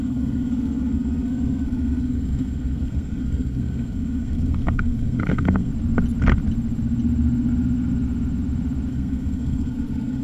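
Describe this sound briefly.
Car driving, heard from inside the cabin: a steady low rumble of engine and tyres on the road.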